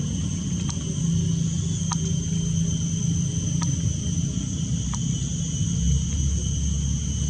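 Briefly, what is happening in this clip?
Outdoor rural ambience: a steady low rumble under a continuous high insect drone.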